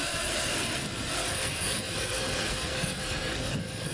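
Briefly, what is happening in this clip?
Jakadofsky gas turbine of an oversize scale Lama SA 315B radio-controlled model helicopter running in flight, a steady high-pitched turbine whine over the rotor noise.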